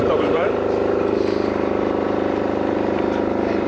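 An engine running steadily nearby, a loud, even drone with a fast regular pulse that holds unchanged throughout.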